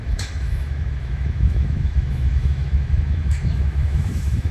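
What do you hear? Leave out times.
Sharp clicks of a golf club striking a ball.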